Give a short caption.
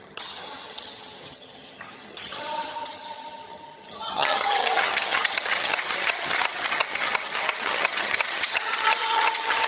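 Table tennis rally: the ball clicking off bats and table in separate sharp strokes that echo in a large hall.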